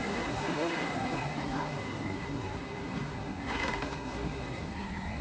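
Dubai Metro train running, a steady noise with a faint high whine throughout, and a short hiss about three and a half seconds in.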